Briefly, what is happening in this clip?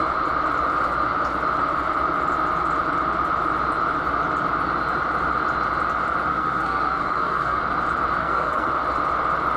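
Steady background machinery noise, an even hiss over a low hum, with no change and no distinct knocks.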